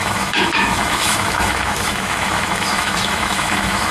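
Wooden spoon stirring diced turnips in a clay cooking pot, over a steady low sizzle of the vegetables cooking. Two sharp knocks of the spoon come about half a second in, the loudest sounds, with a few lighter taps and scrapes after.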